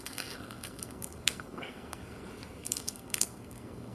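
Crab shell being cracked and picked apart by hand: a run of small crunches and sharp cracks, the loudest about one and a half seconds in and a quick pair near the end.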